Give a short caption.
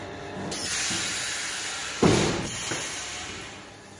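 Two-cavity plastic jar blow-moulding machine working: a steady hum.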